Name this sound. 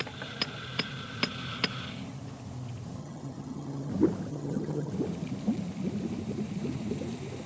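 bubbling water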